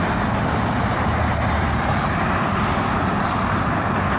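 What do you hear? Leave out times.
Road traffic passing: vehicles going by one after another, each a rising and falling swell of engine and tyre noise.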